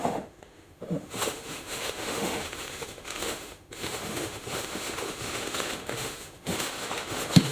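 Crumpled packing paper rustling and crinkling as it is handled, with a sharp click near the end.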